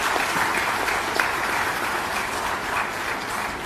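Audience applauding, a dense steady round of clapping that eases slightly toward the end.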